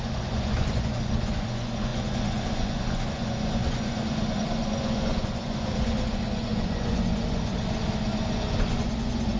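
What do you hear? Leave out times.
Scania N94UB single-decker bus under way, heard from inside the saloon: the rear-mounted 9-litre five-cylinder diesel gives a steady low drone over road noise.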